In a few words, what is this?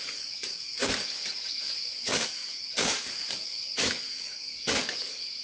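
cricket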